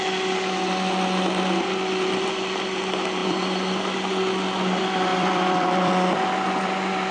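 Steady background hum at one low pitch over a soft hiss, shifting slightly about six seconds in.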